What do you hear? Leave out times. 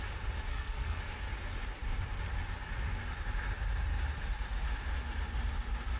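Electric passenger train approaching along the line from a distance: a steady low rumble.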